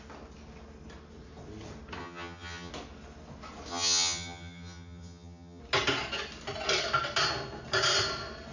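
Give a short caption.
Wire-mesh baskets and the steel frame of a rolling storage cart clanking and rattling against each other as they are fitted together during assembly, in several spells of sharp metal knocks with a brief ringing after them.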